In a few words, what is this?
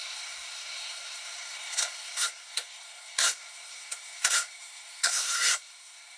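rotary tool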